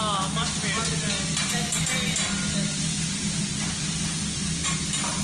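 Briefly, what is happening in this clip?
Food sizzling on a steel teppanyaki griddle, with a metal spatula scraping and clinking against the hot plate in a few sharp strokes. A steady low hum runs underneath.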